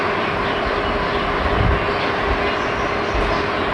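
Steady low background rumble with a faint constant hum, and a soft thump about two seconds in.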